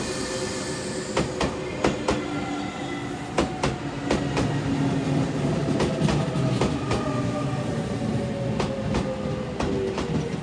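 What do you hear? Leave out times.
Tobu 9050 series electric train pulling into a station: steel wheels clicking over rail joints and points above a steady rumble, with motor tones slowly falling in pitch as it brakes to a stop.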